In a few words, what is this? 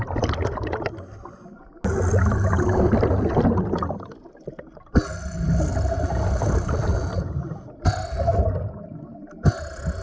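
air drill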